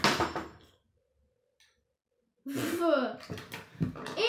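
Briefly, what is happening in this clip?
A Beyblade launch.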